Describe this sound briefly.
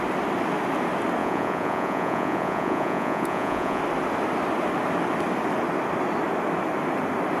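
Steady rushing of a river rapid's whitewater, an even roar of broken water that holds constant throughout.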